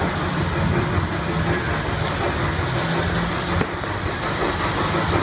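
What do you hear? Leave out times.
G-scale model steam locomotive running steadily along its track, its electric drive humming and its wheels rolling on the rails.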